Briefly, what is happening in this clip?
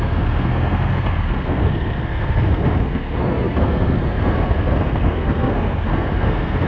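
Motorcycle engine idling at a standstill.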